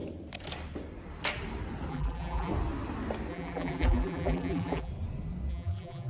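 Footsteps and a few sharp clicks, then, from about five seconds in, a vehicle's drive hum heard from inside the cabin, rising steadily in pitch as it pulls away.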